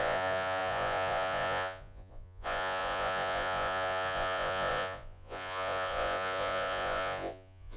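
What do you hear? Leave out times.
Hand-held immersion blender running in a plastic beaker, puréeing boiled lemon pieces, peel and all, in their cooking water.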